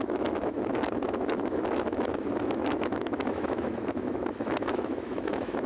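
Steady road and wind noise of a moving car, heard from inside the cabin, with many short clicks scattered through it.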